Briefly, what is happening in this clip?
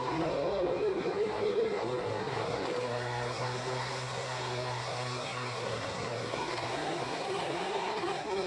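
Pro Stock 4x4 pulling truck's engine running hard at high revs down the track.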